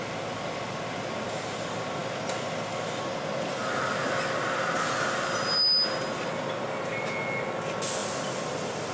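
Former Keihan electric train running slowly along the station platform, with a steady hum. About six seconds in comes a brief, loud, high-pitched squeal, and a short hiss follows near the end.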